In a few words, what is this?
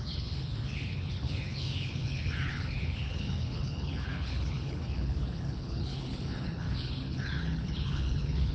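birds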